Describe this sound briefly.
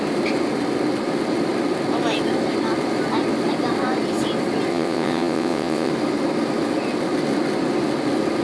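Steady cabin noise of an Airbus A320 in flight, heard from a seat over the wing: an even, unbroken rush of engine and airflow noise.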